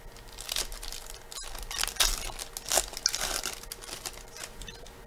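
Foil wrapper of a Panini Donruss Racing trading-card pack being torn open and crinkled by hand, a run of faint, irregular crackles that thin out near the end.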